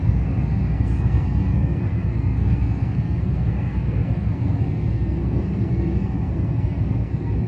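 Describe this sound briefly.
Steady low background rumble of distant traffic.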